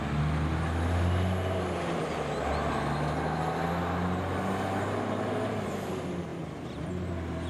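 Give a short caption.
Heavy truck's diesel engine pulling away under load with a loaded low-loader trailer, accelerating through the gears. The engine note breaks and steps down briefly at each gear change, with a faint high whine rising and falling with the revs.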